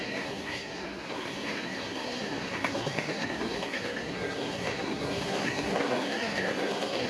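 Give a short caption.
Cars of a manifest freight train rolling past close by.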